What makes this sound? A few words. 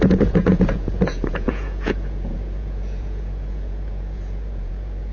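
handling noise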